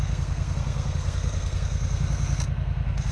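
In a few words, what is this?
ATV engine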